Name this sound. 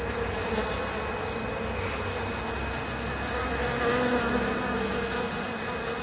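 honeybee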